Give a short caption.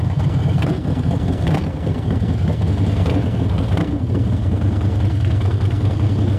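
2007 Harley-Davidson Night Train's Twin Cam V-twin running at idle through loud aftermarket pipes fitted with torque cones to restore back pressure, a steady low rumble.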